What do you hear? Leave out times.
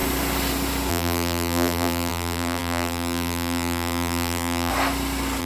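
Pressure washer running steadily, its water jet hissing against a truck cab.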